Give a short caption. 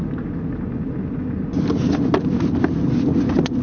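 Steady low road and engine noise inside a moving car's cabin.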